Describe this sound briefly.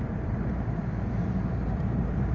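Steady road noise of a car driving on a highway, heard from inside the cabin: a low rumble of tyres and engine.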